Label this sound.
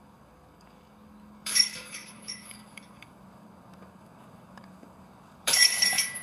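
disc golf basket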